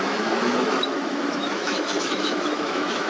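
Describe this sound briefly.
Heavy diesel earthmoving machinery running.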